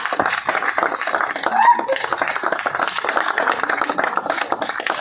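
A crowd of onlookers clapping, many quick claps overlapping without pause.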